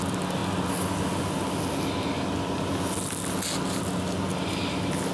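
Fingertips tapping and pressing on soft bread rolls, a few brief soft scratchy sounds, over a steady low hum.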